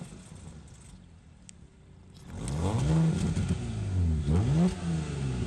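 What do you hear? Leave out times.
Audi A7's 3.0-litre V6 through a tuned exhaust with a remote-controlled vacuum valve, revved repeatedly while standing still.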